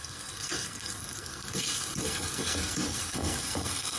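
A metal fork clinks and taps against a speckled enamel pan as tomato pieces are pushed around in hot olive oil, over a light sizzle. There is one sharp clink about two-thirds of a second in, then a run of taps in the second half.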